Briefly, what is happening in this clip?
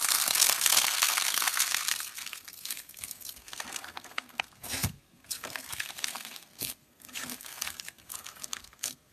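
Crunchy bead-filled slime squeezed and kneaded by hand, with dense, rapid crackling and popping.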